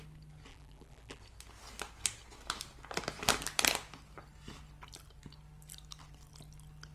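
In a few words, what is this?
chewing snacks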